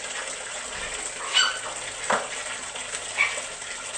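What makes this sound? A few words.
running water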